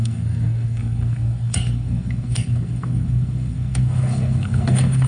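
A few small, sharp metal clicks and taps as the parts of a phonograph motor are handled, with a short cluster of them near the end, over a steady low hum.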